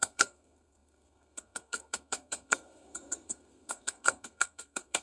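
A large knife blade chopping quickly down a small teak-wood stick held upright on a wooden block, about six sharp knocks a second in runs, with a pause of about a second near the start and short breaks later. The wood is being roughed into shape for a lure body.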